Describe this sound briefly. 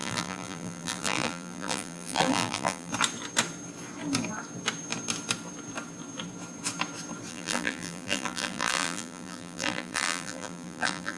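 Scattered clicks, taps and light scraping of a screwdriver and fingers on the plastic chassis of an internal IDE CD-ROM drive being taken apart.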